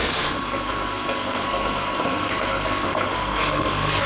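A steady hum with a low, pulsing buzz, as from a small aquarium air pump aerating a deep-water-culture bubble bucket. A single sharp knock right at the start is the loudest sound.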